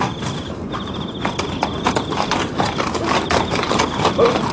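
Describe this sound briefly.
Horses' hooves clip-clopping on hard ground as several horses pass.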